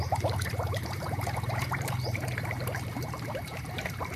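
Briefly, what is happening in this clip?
Water trickling and splashing in an eel-rearing tank, a dense crackle of fine drips and splashes over a steady low rumble.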